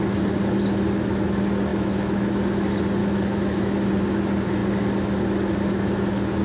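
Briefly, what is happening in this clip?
Paneer-and-chip pieces deep-frying gently in oil in a steel kadhai on a low flame, a soft even sizzle under a steady low hum, with a few faint clicks as pieces are set in the pan.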